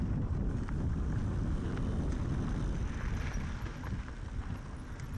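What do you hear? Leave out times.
Wind rumbling on an action camera's microphone as a mountain bike rolls along a gravel path, with tyre noise and scattered clicks and rattles from the bike.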